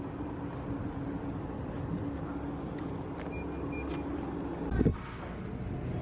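Parking-lot noise with a vehicle running, a steady low hum under it, and two short high beeps about three and a half seconds in. A brief thump about five seconds in, after which the background changes to indoor store ambience.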